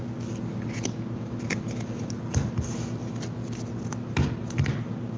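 Trading cards being handled and set down on a playmat: half a dozen brief, soft clicks and taps, the sharpest about two and a half seconds in and near the end, over a faint low hum.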